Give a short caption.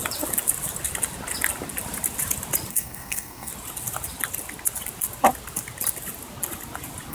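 Easter Egger hens pecking at black oil sunflower seeds: scattered quick sharp taps of beaks on seed and ground. Now and then there are soft clucks.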